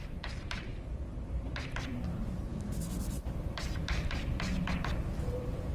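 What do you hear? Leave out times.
Chalk writing on a blackboard: a series of sharp taps in small clusters as each stroke lands.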